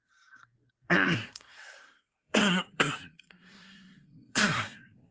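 A person coughing five times, each cough a short harsh burst with a dropping voiced tail, two of them in quick succession. A faint low hum runs underneath.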